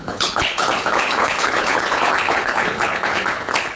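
Audience applauding, a dense spatter of many hands clapping that dies away near the end.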